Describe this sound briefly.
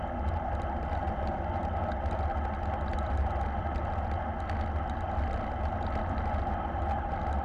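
Wind buffeting on the microphone of a bike-mounted action camera.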